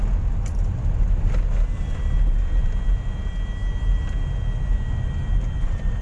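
Steady low rumble of a vehicle's engine and tyres heard from inside the cabin while driving. A faint, steady high whine joins about one and a half seconds in.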